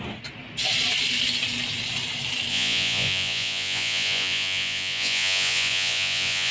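Ground onion, ginger and garlic paste hitting hot oil in a kadai: a loud sizzle that starts suddenly about half a second in and carries on steadily as the paste fries.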